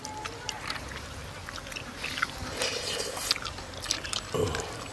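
A person eating rice and curry by hand and chewing, with soft, scattered wet mouth clicks and smacks.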